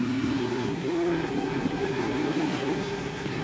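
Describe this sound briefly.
Diesel engines of a motor grader and Sakai road rollers running steadily as they work, their pitch drifting a little up and down.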